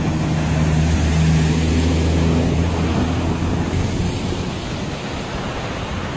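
Steady rush of heavy cyclone rain and wind, with a low vehicle engine drone under it that fades after about four seconds.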